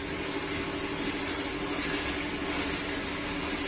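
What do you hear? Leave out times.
A steady mechanical drone with an even hiss, constant throughout, of the kind an idling engine or running machinery makes.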